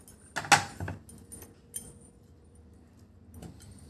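A hand mixing mashed boiled potato, raw banana and soya chunks in a stainless steel bowl, with a few clinks and rattles against the metal bowl. The loudest comes about a second in, and the mixing is quieter after that.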